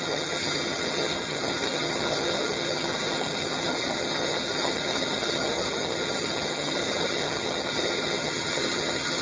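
Small handheld rotary tool (mini drill) with a fine bit running steadily while drilling a small hole in a plastic part. The motor noise stops abruptly at the very end.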